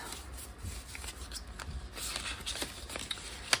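Paper banknotes and a card being handled and slid into a clear plastic binder envelope: soft, scattered paper rustling with light clicks, and one sharper tick near the end.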